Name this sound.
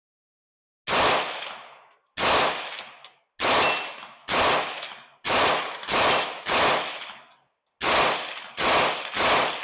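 rifle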